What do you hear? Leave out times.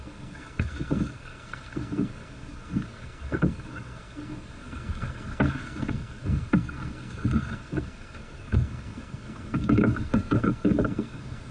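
Choppy water slapping against a fishing kayak's hull, with irregular knocks and thumps.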